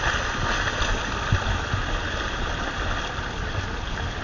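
Choppy water splashing and rushing along a rowing boat's hull, with an uneven low rumble of wind on the microphone.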